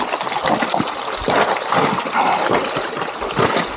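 Close-up scrambling noise: gloves, boots and clothing scraping and rustling against granite, with many small knocks scattered throughout.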